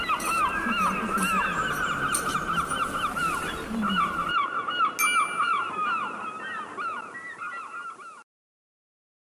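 A flock of birds calling, many short overlapping cries at once, cutting off abruptly near the end. A short bright ding sounds a little past halfway.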